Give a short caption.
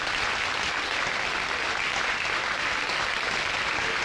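Audience applauding steadily.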